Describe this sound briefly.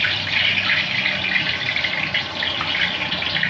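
Pot of fish sinigang soup boiling hard on a gas burner.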